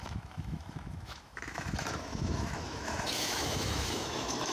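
Skateboard wheels rolling over rough concrete, with one sharp clack of the board about two seconds in. A steady hiss joins from about three seconds in.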